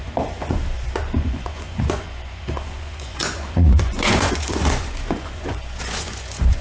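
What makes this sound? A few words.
card pack wrapper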